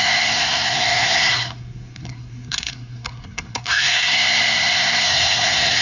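Battery-powered electric screwdriver running twice, each time for about two seconds, backing out the screws that hold a steering servo. Each run is a steady whine that spins up at the start and winds down at the end, with a few small clicks in the pause between the runs.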